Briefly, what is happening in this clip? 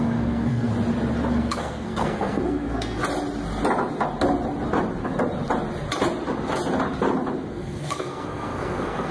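Hammering in a workshop.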